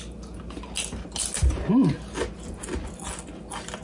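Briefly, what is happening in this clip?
Close-up chewing and crunching of nachos made with baked corn tortilla chips, many short crisp crunches at an irregular pace.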